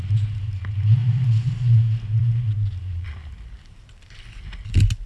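Skis running through deep powder snow, with wind buffeting the action camera's microphone as a low rumble for a few seconds. A single sharp knock comes near the end.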